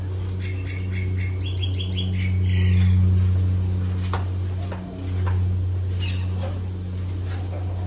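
Casablanca Delta II ceiling fan's Samsung K55 motor, on new bearings, running with a steady low hum. Birds chirp briefly early on, and a few faint clicks come later.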